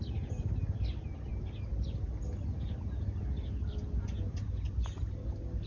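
Small birds chirping in short, quick repeated notes over a low, steady rumble.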